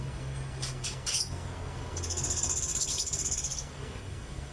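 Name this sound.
shrike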